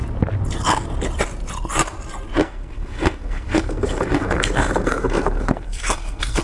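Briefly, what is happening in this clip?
Close-up crunching of hard ice chunks between the teeth and chewing, a rapid run of sharp cracks, with a metal spoon scooping ice from the container.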